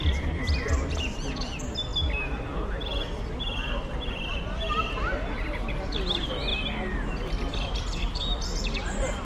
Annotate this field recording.
20:45 Brno, Lužánky, (remote microphone: AOM5024/ IQAudio/ RasPi2)